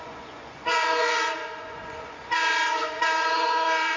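Multi-note chime horn on an approaching LIRR C3 cab car train, sounded three times almost back to back. The first blast is about a second and a half long, a shorter one follows, then a final blast of about a second. It is the warning for the station's grade crossing, over the low rumble of the oncoming train.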